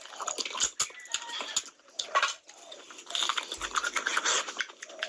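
Close-up eating sounds: wet chewing and lip smacking on a mouthful of rice and curry, with many quick clicks and squelches and a quieter gap partway through.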